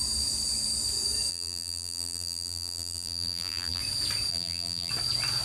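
Steady high-pitched drone of crickets or similar insects. From about three and a half seconds in, a quick run of short bird chirps joins it, several a second.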